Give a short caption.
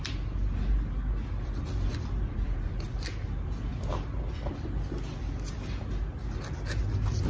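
Hand nail file rasping in short, quick strokes across a toenail.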